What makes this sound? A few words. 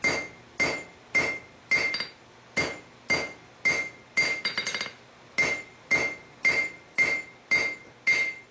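hammer on anvil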